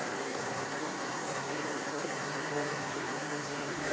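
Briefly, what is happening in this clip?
Sanitaire SC899 wide-track commercial upright vacuum running steadily with a constant motor whine, being pushed back and forth as it sucks up shredded paper.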